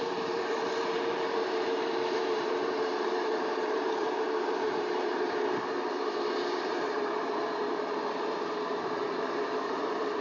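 Timberpro TF840B forwarder driving with a full load of long logs, its machinery running steadily with a constant whine over a broad rumble.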